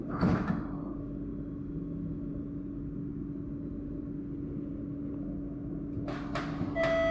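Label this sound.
train door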